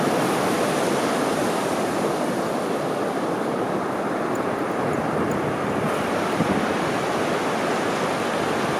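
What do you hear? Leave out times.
Surf breaking steadily on a sandy beach, a continuous rushing wash of waves.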